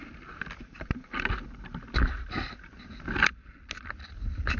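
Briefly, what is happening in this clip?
Leaves and branches brushing and scraping against a body-worn camera and the wearer's clothing while pushing through dense undergrowth. Irregular rustling and crackling with dull thumps from footsteps and handling.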